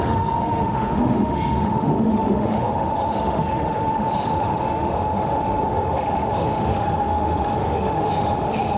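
SMRT East–West Line metro train running at speed, heard inside the carriage: a steady rumble of wheels and running gear with a constant high whine that sags slightly in pitch near the end, and faint scattered squeaks and rattles.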